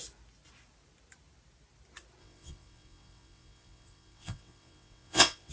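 Fingertips pressing and smoothing stickers onto planner paper: a short paper rustle at the start, then a few light taps and clicks, the sharpest about five seconds in.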